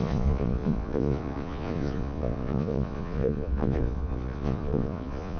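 Small wooden boat rocking at sea: a steady low rumble of water and wind on the microphone, with a few knocks against the hull.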